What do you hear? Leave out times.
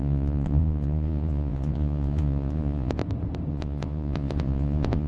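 Car driving at a steady speed on smooth new asphalt, heard from inside the cabin: a steady low rumble of engine and tyre noise, with a few light clicks.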